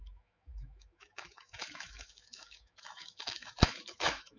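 Trading card packs and cards being handled: a run of crinkling and rustling, with one sharp snap a little under four seconds in.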